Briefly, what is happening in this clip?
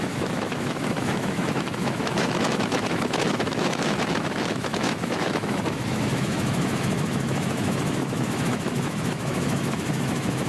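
Helicopter in flight: steady rotor and engine noise.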